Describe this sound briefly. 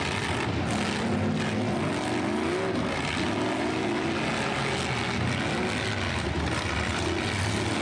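Several demolition derby cars' engines running and revving at once, their pitches overlapping and repeatedly rising and falling as the cars accelerate and back off.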